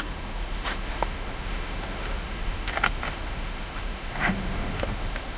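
A few scattered light clicks and taps of hand tools and parts being handled at a steering wheel hub, at irregular intervals over a faint low hum.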